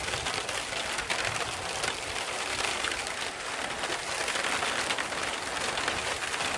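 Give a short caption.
Rain falling steadily.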